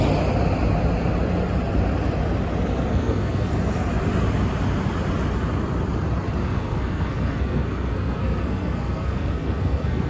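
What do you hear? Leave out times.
Road traffic.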